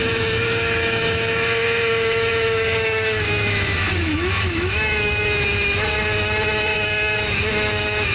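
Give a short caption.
Racing motorcycle's engine heard onboard at high speed, held at high revs with a steady pitch.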